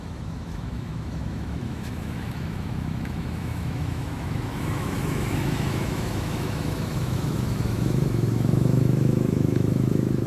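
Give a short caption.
Road traffic running steadily.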